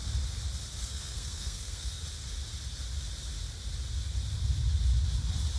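Black Cat Chain Smoker smoke firework hissing steadily as it pours out yellow smoke, with a low rumble underneath.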